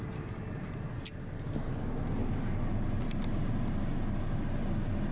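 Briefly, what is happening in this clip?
A car's steady running noise.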